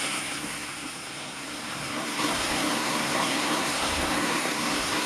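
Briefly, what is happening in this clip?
Log band saw running and cutting through a teak log, giving a loud, steady hissing, whirring noise.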